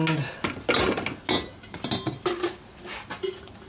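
Copper boiler parts handled on a metal-strewn workbench: several light metallic clinks and knocks, a few with a short ring.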